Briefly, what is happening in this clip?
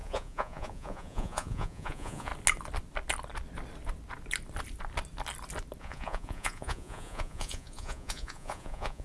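Close-miked eating: a person chewing mouthfuls of biryani rice with wet smacking sounds, while a hand squishes and mixes rice on a steel plate.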